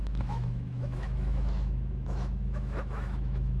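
Crochet hook working yarn through stitches: scratchy rustles of yarn and hook about twice a second, over a steady low hum.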